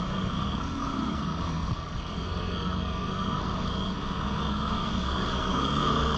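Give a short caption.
Dirt bike engine running at speed, with wind buffeting the helmet-mounted microphone.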